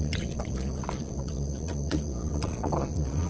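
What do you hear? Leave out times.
A fishing net being lifted and gathered by hand in a small wooden boat.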